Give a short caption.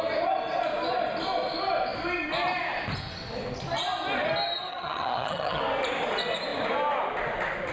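Basketball game sounds in a gym: a basketball bouncing on the hardwood floor amid the calls of players and spectators, all echoing in the large hall.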